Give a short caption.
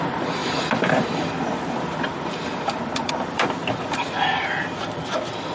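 Scattered plastic clicks and knocks as the climate control unit is worked loose from the dash trim by hand.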